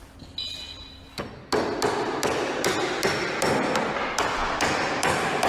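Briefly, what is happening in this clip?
Hammer driving nails into a timber roof batten.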